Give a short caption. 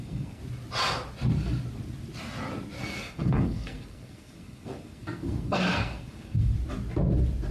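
A climber's hard breathing on a steep bouldering wall.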